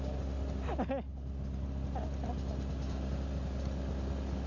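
Motorcycle engines idling at a standstill: a steady low drone from the Kawasaki Ninja ZX-25R's four-cylinder engine, fitted with a racing exhaust, and the bikes around it. A short voice cuts in about a second in.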